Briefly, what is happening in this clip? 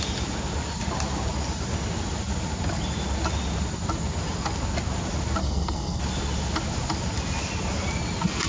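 Forest ambience: a steady high-pitched insect drone.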